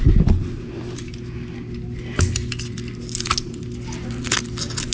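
Hands unwrapping a taped, twisted-wire splice in an old car wiring harness: a few knocks at first, then scattered small crackles and clicks of tape and wire being worked apart, over a low steady hum.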